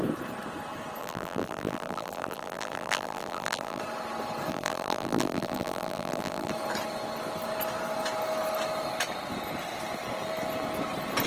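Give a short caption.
Tractor engine running steadily under load as it pulls a disc ridging implement through stony soil, with a steady whine in the engine noise and scattered clicks and knocks from the implement working the ground.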